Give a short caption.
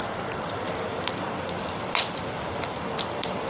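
Wood fire crackling: burning logs give irregular sharp pops and snaps over a soft steady hiss.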